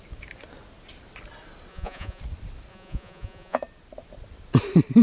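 Eggs being cracked into a frying pan over a campfire: soft taps and small shell cracks, then one sharp clink against the pan about three and a half seconds in. Near the end a man's voice breaks in with quick, rhythmic laughter.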